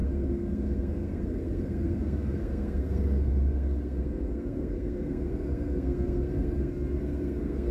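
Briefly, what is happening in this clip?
Car cabin noise while driving: a steady low engine and road rumble with a constant hum.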